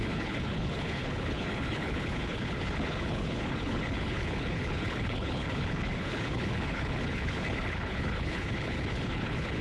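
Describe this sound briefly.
Yamaha R15 V3's 155 cc single-cylinder engine held at high revs in sixth gear near its top speed, with heavy wind rushing over the handlebar-mounted microphone. Loud and steady throughout.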